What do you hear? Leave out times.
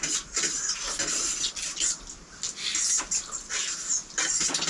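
Dishes and utensils clinking and scraping in a series of irregular light knocks and clicks, as in noodles being served or eaten.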